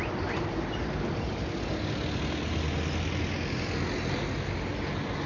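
Roadside traffic noise: vehicles passing on a busy road with a steady rumble and a deeper engine hum swelling in the middle. A single sharp click comes near the end.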